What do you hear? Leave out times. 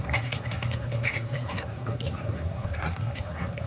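Close-up eating sounds of a person biting and chewing saucy bone-in spicy cheese chicken, with small wet clicks.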